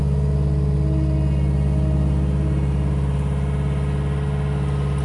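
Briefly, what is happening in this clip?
Cat 262D skid steer's diesel engine running steadily under throttle.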